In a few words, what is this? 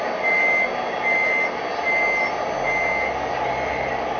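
RC truck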